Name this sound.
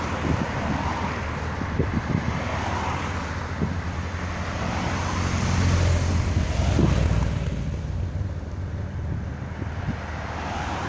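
car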